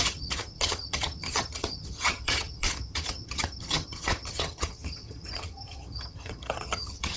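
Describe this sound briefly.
Tarot cards being handled and laid down on a table.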